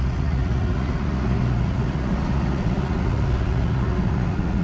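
Ford F-650 boom truck's engine running under way, heard from inside the cab: a steady low drone whose pitch steps up about one and a half seconds in.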